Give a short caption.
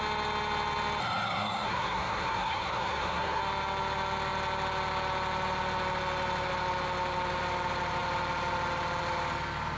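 A fire engine's diesel engine idles while a siren-like tone winds slowly down.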